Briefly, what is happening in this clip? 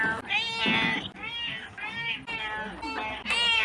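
Domestic cat meowing over and over, about eight calls in quick succession. The first call is long and fairly level, and the rest are shorter meows that rise and fall in pitch.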